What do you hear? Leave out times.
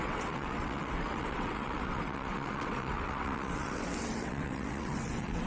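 Steady road traffic noise from cars driving on the road below, with wind rumbling on the microphone.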